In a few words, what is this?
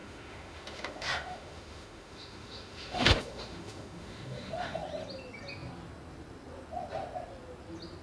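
spoon and bowl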